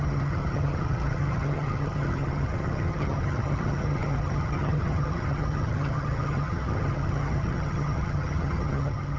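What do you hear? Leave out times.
AM General M998 Humvee's V8 diesel running as it drives, a steady heavy rumble with road noise.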